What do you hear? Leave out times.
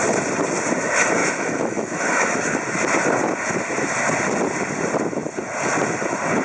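Rolls-Royce Trent 700 jet engines of an Airbus A330-300 rolling out on the runway after landing.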